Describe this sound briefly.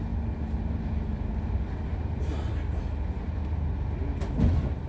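Interior of a New Routemaster hybrid double-decker bus under way: a steady low rumble of the drivetrain and road.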